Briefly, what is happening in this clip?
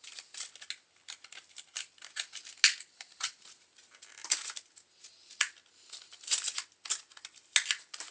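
Small plastic toy figure and its packaging being handled: crinkling wrapper and sharp clicks and taps of hard plastic parts, irregular.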